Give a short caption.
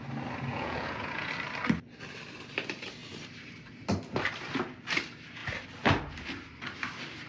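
Flattened cardboard boxes being handled and unfolded: sheets scraping and rustling against each other, with a string of sharp cardboard knocks and slaps.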